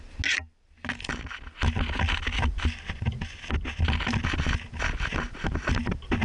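Dense, irregular scraping and crackling of birch branches and clothing rubbing against the camera as a skier holds onto a birch tree, with a brief dropout about half a second in.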